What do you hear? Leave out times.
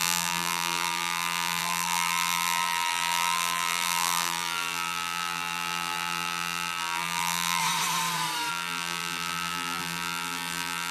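An engine of the concrete-pouring machinery runs steadily, its pitch dipping briefly now and then as the load changes.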